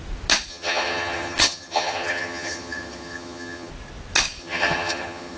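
Three shotgun shots: two about a second apart, then a third about three seconds later, each sharp report trailing off briefly.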